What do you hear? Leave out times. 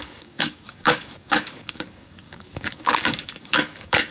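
Glossy white slime clicking under fingers as it is pressed and kneaded: quick runs of sharp clicks.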